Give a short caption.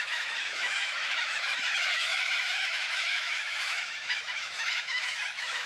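A large flock of corellas screeching in a dense, continuous chorus. It gradually thins out into separate harsh calls.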